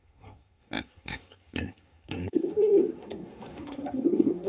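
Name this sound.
animals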